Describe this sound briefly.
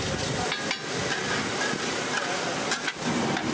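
Egg mixture sizzling on a large flat griddle while a metal spatula scrapes and clacks against the plate, with a few sharp strikes.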